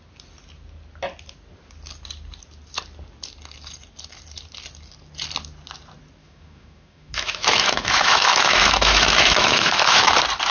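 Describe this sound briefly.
Plastic bags of slime squeezed and crumpled by hand.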